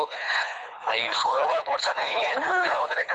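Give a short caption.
Speech only: one person talking without pause, heard through a phone's loudspeaker.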